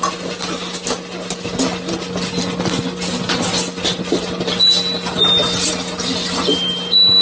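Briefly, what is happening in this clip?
Cats eating from shallow food bowls on a floor: many small clicks and clinks of the bowls and feeding, over a steady low hum.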